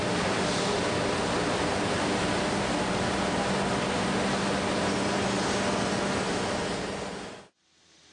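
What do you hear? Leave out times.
Busellato CNC router running as it routes wood panels: a loud, steady machine noise with a steady hum underneath.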